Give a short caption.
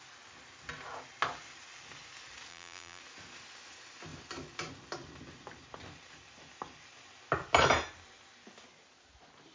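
Meat sizzling in a frying pan, with pots, pans and a pan lid clattering in a string of sharp knocks and scrapes.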